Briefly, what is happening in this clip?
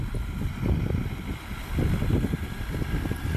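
Land Rover Defender 90 diesel engine running as it drives through a water-filled rut, water churning around the wheels. Gusty wind buffets the microphone throughout.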